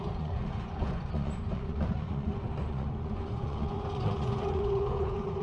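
Roller coaster train running on its steel track: a continuous heavy low rumble with a steady humming tone over it that stops shortly before the end.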